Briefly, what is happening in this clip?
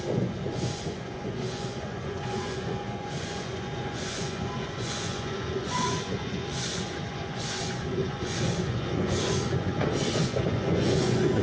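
Small steam tank locomotive working slowly past with coaches.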